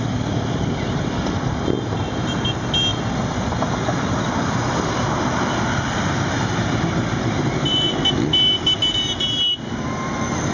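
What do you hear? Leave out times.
A stream of motorcycles riding past one after another with their engines running, mixed with the passing of a van, as a steady wash of engine and road noise.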